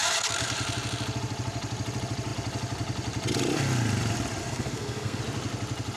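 Small single-cylinder motorcycle engine running with a steady rapid beat, swelling briefly about three and a half seconds in.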